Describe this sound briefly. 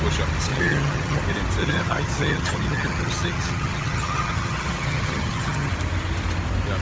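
Street traffic at an intersection: motor vehicles idling and passing, a steady low engine rumble.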